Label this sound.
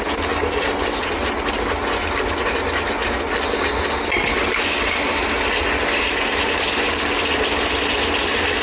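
frying meat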